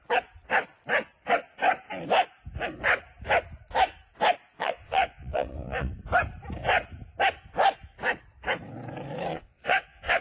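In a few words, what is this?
dog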